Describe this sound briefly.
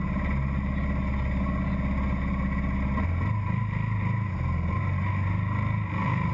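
A 650 cc single-cylinder dual-sport motorcycle engine and exhaust running close to the microphone while riding, its note stepping up and down with throttle and gear changes.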